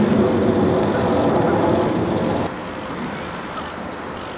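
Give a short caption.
Field insects, crickets by the sound of it, chirping in a steady high pulsing trill.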